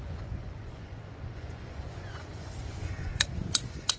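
Two sharp metallic taps, about a third of a second apart near the end: a hammer striking a chisel set against a small sea-worn fossil nodule to split it open. A low steady rumble runs underneath.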